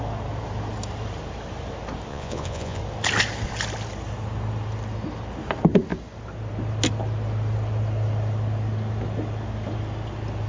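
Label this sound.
boat motor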